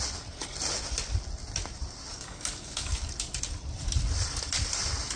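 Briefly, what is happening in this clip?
Dry tree limbs dragged and stacked onto a brush pile: twigs scraping and crackling against each other, with footsteps rustling in dry leaves.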